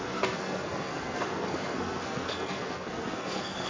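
Passenger train cars rolling along the track, heard from an open window: a steady rumble and rush of wheels on rail with a few sharp clicks, and faint high-pitched squeals near the end.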